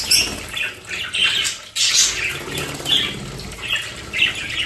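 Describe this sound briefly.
A flock of budgerigars chattering and squawking, with many short high-pitched chirps coming in busy clusters, and wings flapping now and then.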